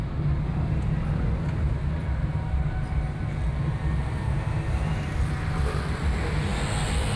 內湖區湖濱里, Taipei City - soundwalk
Traditional Festivals, The sound of firecrackers, Traffic Sound
Please turn up the volume a little. Binaural recordings, Sony PCM D100+ Soundman OKM II